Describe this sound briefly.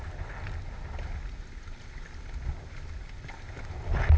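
Water against a small open boat in a choppy sea.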